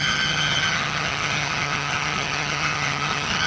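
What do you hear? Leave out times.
Fiat 480 tractor's diesel engine running steadily under the load of a heavily loaded sugarcane trolley, its note shifting slightly a few times.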